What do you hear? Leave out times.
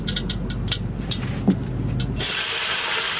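A run of sharp clicks and knocks.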